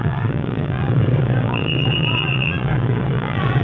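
Street crowd chatter over a vehicle engine idling nearby, with a brief high steady tone about two seconds in.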